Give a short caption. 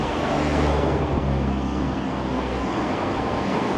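City street traffic: cars passing close by.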